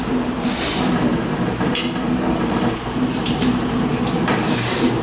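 Kitchen tap running in a steady stream into a stainless-steel sink while a spoon is rinsed under it, with a couple of short clinks about two and four and a half seconds in.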